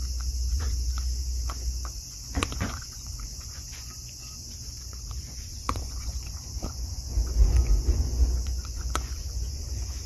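A cat eating from a bowl: irregular runs of small clicks and crunches as it chews dry kibble and wet food, with a few sharper ticks. A low rumble swells at the start and again, loudest, about seven seconds in.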